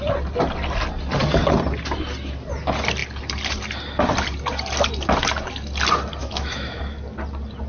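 Water poured from a plastic jerrycan into a plastic basin, then splashing irregularly as hands scoop and swish it for face washing.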